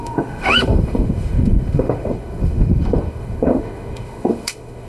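Distant New Year fireworks: scattered faint pops and crackles, with one sharper crack near the end, over a steady low rumble.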